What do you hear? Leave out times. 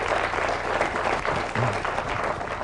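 Audience applauding, many hands clapping together steadily.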